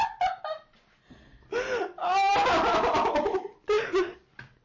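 A person's laughter in short bursts, then after a short pause a long, loud stretch of laughing in the middle, followed by a few more bursts.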